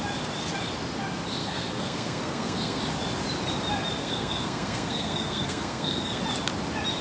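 Steady outdoor background rush with faint, short, high bird chirps recurring throughout.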